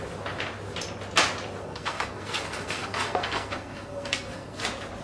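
Paper wrapping on a gift crinkling and rustling in short crackles as it is handled and unwrapped by hand, the loudest crackle about a second in.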